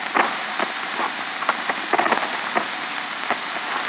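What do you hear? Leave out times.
Two fighting cocks scuffling in the pit.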